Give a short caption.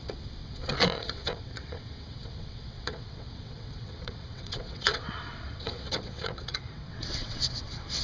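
Light scattered clicks and rustles of hands handling plastic ignition-coil connectors and wiring harness in a car's engine bay, over a steady low hum.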